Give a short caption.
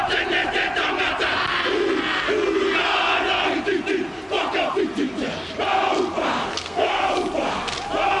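All Blacks rugby team performing the haka: a group of men chanting and shouting in unison, with sharp slaps breaking in all through, over the noise of a large stadium crowd.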